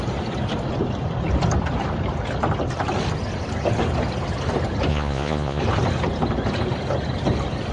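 Boat motor running steadily at trolling speed, with water splashing against the hull and wind on the microphone.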